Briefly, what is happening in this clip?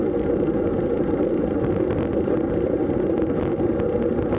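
Steady wind rush on the microphone and tyre rumble from a road bike riding along an asphalt road at about 20 km/h, with a few faint scattered clicks.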